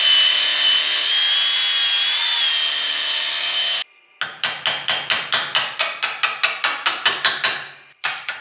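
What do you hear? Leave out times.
Angle grinder with a cut-off disc cutting through a steel Volvo S60 front wheel bearing hub.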